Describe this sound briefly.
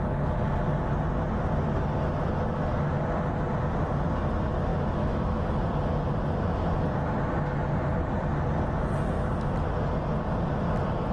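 A ship's engine and machinery running: a steady, loud rumble with a constant hum.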